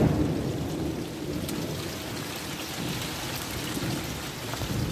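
Hail and heavy rain falling on corrugated tin roofs, a steady hiss and patter, with a roll of thunder rumbling in at the start and swelling again near the end.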